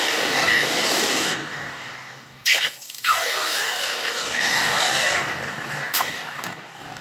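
Hot freshly cast copper bars being quenched in a pot of water, the water hissing and bubbling against the metal. There is a sharp knock about two and a half seconds in, after which the hissing picks up again and slowly fades.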